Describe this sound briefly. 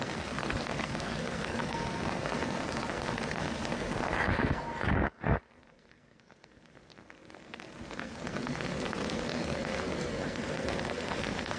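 Rain falling steadily on river water.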